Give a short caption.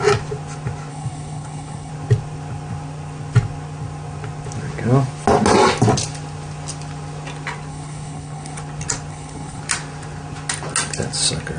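Small metallic clicks and clinks of multi-tool pliers working a resistor's leads on a circuit board.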